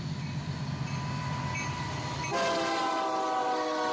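Union Pacific diesel freight locomotive passing close, its engine rumbling low. About two seconds in its air horn sounds a loud chord of several notes and holds it, the pitch sagging slightly as the locomotive goes by.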